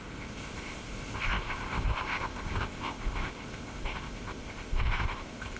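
A person breathing hard in short, uneven huffs close to the microphone while walking over loose rock, with dull footfalls underneath.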